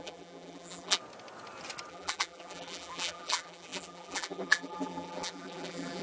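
A broom scraping over the wooden plank deck of a flatbed trailer, with a string of sharp wooden knocks as loose wood strips are picked up and tossed aside. The scraping grows fuller in the last second or so.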